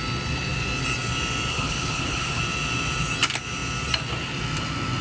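Electric log splitter's motor running with a steady hum and whine, while a few sharp knocks of split oak firewood pieces being stacked onto a woodpile sound in the second half.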